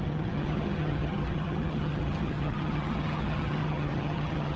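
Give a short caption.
Steady city road traffic heard while driving: engines and tyre noise with a constant low rumble and no distinct horns or sudden events.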